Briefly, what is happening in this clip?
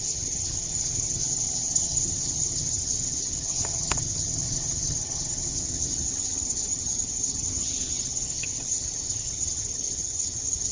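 Steady high-pitched drone of a summer insect chorus, like crickets or katydids.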